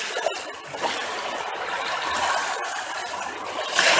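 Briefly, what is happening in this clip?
Small waves washing up onto a sandy beach.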